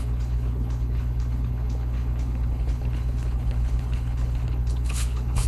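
Steady low electrical hum with faint room noise, and a faint scratchy rubbing of an eraser on paper near the end.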